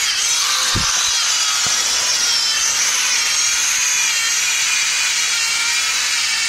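LEGO Mindstorms NXT 2.0 robot's geared servo motors whirring steadily as it drives, a high wavering whine, with a thump about half a second in and a light click shortly after.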